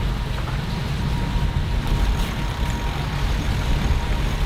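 Steady low rumble aboard a catamaran under way, with wind and water noise.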